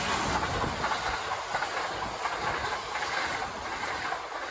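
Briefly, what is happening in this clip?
Kintetsu electric train running past on the track, wheels clattering over the rails.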